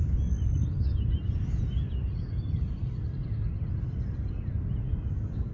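Low, steady rumble of a distant jet airliner in flight, with small birds chirping and a rapid bird trill in the middle.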